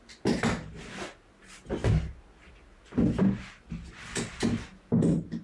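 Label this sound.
staple gun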